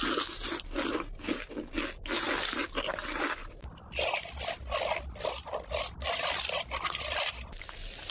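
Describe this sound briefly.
Crunchy biting and chewing of fried chicken, a fast run of crisp crunches and scrapes.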